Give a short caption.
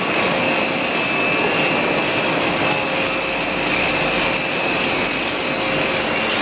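Cable-making machinery running: steady mechanical noise with several held whining tones over a constant rattle of small clicks.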